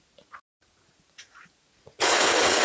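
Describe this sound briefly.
Close-miked eating: crunchy chewing of cubed radish kimchi (kkakdugi).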